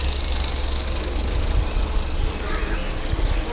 Sierakow Landscape Park, building at the lake beach - metal bar
There is an desolated building at the beach in the landscape park in Sierakow. At the side of it there used to be a big double wing door. The frame is still there, all rusted, bent and loose. When kicked it makes a bell/gong like sound as well as long, vibrant sound - almost like a cricket. (roland r-07)
1 May 2019, 12:45